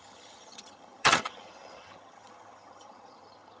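Boot lid of a BMW 325i (E93) hard-top convertible being shut, a single solid thud about a second in.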